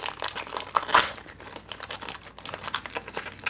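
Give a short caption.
Foil wrapper of a 2014 Bowman Platinum baseball card pack being torn open and crinkled by hand: a long run of irregular crackles and rustles.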